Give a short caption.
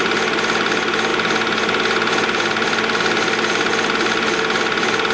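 Movie projector running a reel of silent home-movie film: a steady, very loud mechanical clatter with a constant hum.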